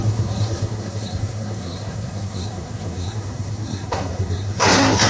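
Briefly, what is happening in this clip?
Low, steady engine hum of road vehicles at a railway level crossing.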